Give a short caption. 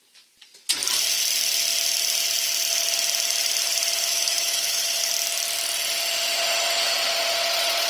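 Bridgeport milling machine's end mill taking a climb-milling cut through a slot in an aluminum block at 700 RPM: a loud, steady cutting noise over a steady machine hum.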